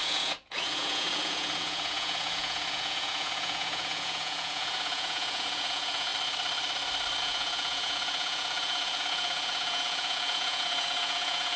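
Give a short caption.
Electric drill boring into a forged mild-steel bar.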